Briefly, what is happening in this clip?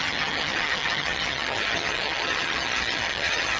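Band sawmill running steadily and sawing a slab off a hard, dry log: a constant high hiss-whine of blade and motor.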